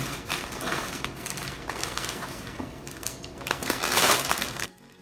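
Crinkling and rustling of foil-lined Doritos chip bags being handled and torn open, loudest about four seconds in, then stopping abruptly near the end.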